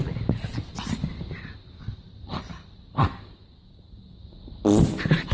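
Fake farts blown with the mouth, answered by a small Petit Brabançon dog growling in protest at them. The sounds come in short bouts, the loudest near the end.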